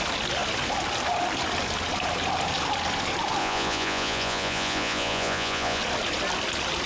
wiesbaden, kochbrunnenplatz: fountain - the city, the country & me: fountain
the city, the country & me: may 6, 2016